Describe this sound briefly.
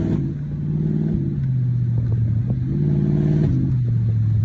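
BMW 745's engine heard from inside the cabin while driving, running again after a no-start.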